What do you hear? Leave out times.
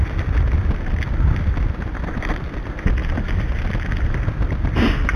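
Wind rushing over the microphone and tyres rolling on a loose gravel track as a bike coasts along.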